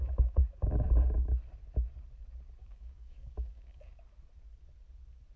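Knocks and scrapes on a GoPro's waterproof housing, heard muffled from inside the housing underwater, as a crab's claws and legs handle the camera: a cluster of knocks in the first two seconds, one more a little past halfway, then a low steady noise.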